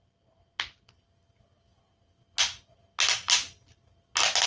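Sharp plastic clicks and snaps as a metal broom-handle section is fitted and twisted into the broom head: one snap about a second in, a few more from the middle on, and a rapid run of clicks near the end.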